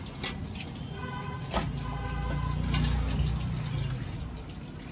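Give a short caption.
Papad chips deep-frying in a kadai of hot oil, the oil sizzling and bubbling steadily, with a slotted metal spoon clinking and scraping against the pan now and then. Vehicle horns honk briefly a few times from the street.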